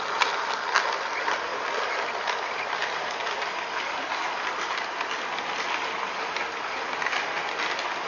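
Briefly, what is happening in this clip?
HO scale model train rolling past, a steady rolling hiss with irregular light clicks of the wheels on the track.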